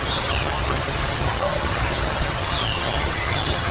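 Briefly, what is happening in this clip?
Semolina simmering in ghee syrup in an aluminium pot, a quiet steady hiss with small pops.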